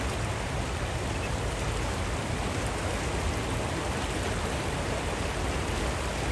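Steady rushing of the Swat River flowing over its stony bed.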